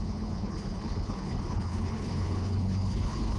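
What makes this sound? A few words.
diesel train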